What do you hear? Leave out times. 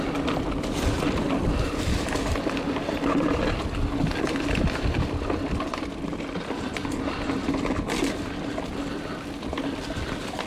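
Trek Roscoe 8 hardtail mountain bike's tyres rolling over dirt singletrack and dry leaves, with a steady hum and scattered rattles and knocks from the bike over bumps.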